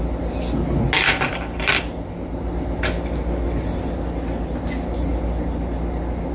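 Small metallic clicks and clinks from handling the brass core and sliders of a disassembled Evva 3KS lock with a pick, as upside-down sliders are taken out to be flipped; the loudest clinks come about one and one and a half seconds in, with a few fainter ones later. A steady low hum runs underneath.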